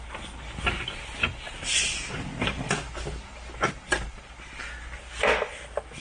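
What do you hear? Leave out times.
Irregular metallic clicks and taps of a socket wrench working the brake master cylinder's mounting nut loose.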